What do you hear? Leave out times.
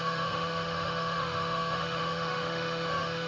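Pressure washer's petrol engine running steadily under load.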